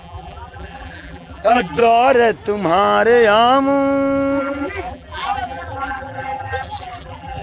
Laxman Jhula, Rishikesh, Uttarakhand, Inde - Rishikesh - Aveugle
Uttarakhand, India, 12 June